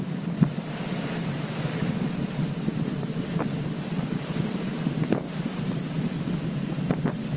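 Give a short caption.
Touring motorcycle's engine running steadily at cruising speed, heard from the rider's seat with wind buffeting the microphone.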